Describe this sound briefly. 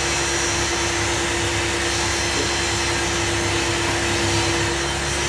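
Steady whirring drone of a workshop machine's motor with a constant hum.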